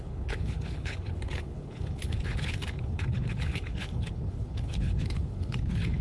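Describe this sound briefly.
Aluminium foil crinkling and crackling in irregular bursts as metal tongs pull open a foil packet, with the tongs scraping on the foil. A steady low rumble of wind runs underneath.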